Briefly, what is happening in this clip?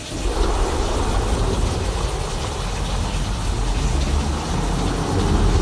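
Simulated thunderstorm: a steady rain-like hiss over a low rumble.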